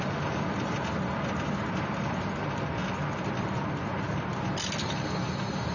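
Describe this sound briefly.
Steady rumble and rail noise of a locomotive under way, heard from the cab.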